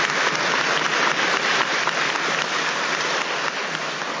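Audience applauding, the clapping starting to die away in the last second or so.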